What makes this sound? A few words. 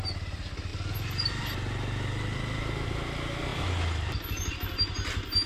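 motorcycle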